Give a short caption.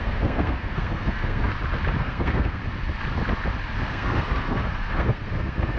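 BMW 330e Touring driving on the open road: steady road and wind noise, with the hum of its 2.0-litre turbocharged four-cylinder petrol engine coming and going underneath.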